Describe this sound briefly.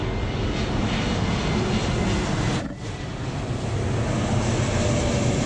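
Twin-engine jet airliner passing low overhead on final approach.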